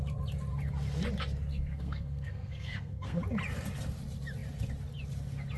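Eight-week-old chickens making scattered short peeps and a few soft low clucks over a steady low hum.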